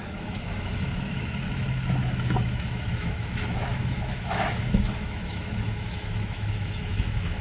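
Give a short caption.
A vehicle engine idling: a steady low rumble, with a few brief higher-pitched sounds now and then.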